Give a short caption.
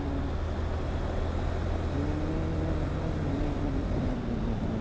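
Motorcycle engine running under way, heard from the rider's bike.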